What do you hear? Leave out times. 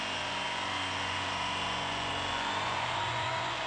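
A loud, harsh, unpleasant noise.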